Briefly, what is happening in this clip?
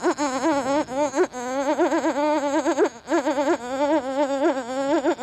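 A young girl's voice held in a long warbling note whose pitch wobbles rapidly up and down, broken by a few short pauses.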